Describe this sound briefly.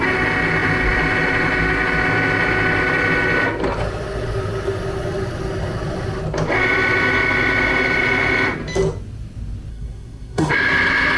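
Cricut Explore Air 2 cutting machine scoring and cutting a sheet of light cardstock.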